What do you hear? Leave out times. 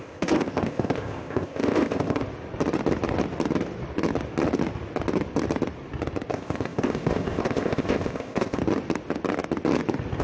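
Aerial fireworks display: shells bursting in a dense, almost unbroken run of bangs and crackles.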